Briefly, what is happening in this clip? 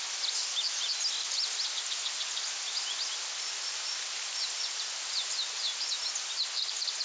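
Woodland birds singing, with short chirps and quick trills coming and going, over a steady high-pitched insect drone.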